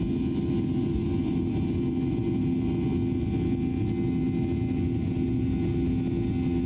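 Boeing 737-800's CFM56-7B turbofan engine at takeoff thrust, heard inside the cabin from the seat beside it: a loud, steady rumble with a few steady humming tones, through the end of the takeoff roll and liftoff.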